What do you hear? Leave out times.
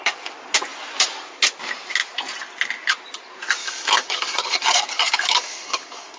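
Knife blade scraping and clicking against a black-lip abalone shell as the abalone is shucked and cleaned.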